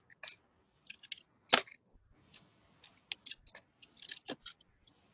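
Small hand scissors snipping folded paper: a run of short, irregular snips, the loudest a little under two seconds in.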